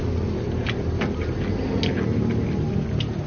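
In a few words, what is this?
rooster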